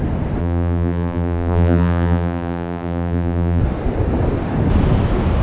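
Ocean surf washing and foaming around shoreline rocks, with wind buffeting the microphone. A wave surges in about one and a half seconds in, and another near the end.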